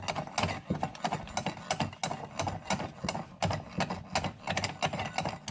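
Rapid, irregular clicking as the mounting knob is unscrewed from a wind deflector's bracket, several clicks a second.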